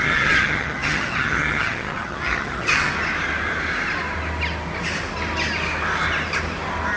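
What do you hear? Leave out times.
A large flock of crows calling overhead: a dense, continuous chorus of many overlapping caws, with single sharper calls standing out now and then.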